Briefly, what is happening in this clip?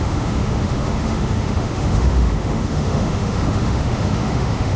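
Several trike engines running at low speed as the trikes pull away and ride past one after another: a steady, overlapping engine sound.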